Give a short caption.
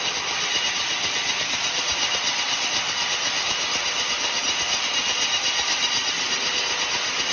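Homemade band sawmill's blade cutting steadily lengthwise through an old coconut log: an even hiss of the cut with a faint steady whine underneath.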